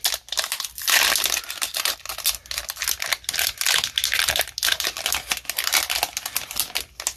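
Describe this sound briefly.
Crinkling and crackling of a foil Pokémon trading-card booster pack wrapper, handled and torn open by hand.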